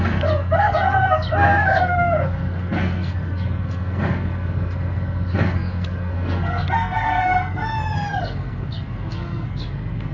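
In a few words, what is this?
rooster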